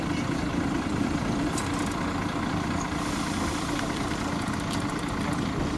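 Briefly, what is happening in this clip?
Diesel engine of a city bus idling steadily, a low rumble with a constant hum, and a few faint clicks over it.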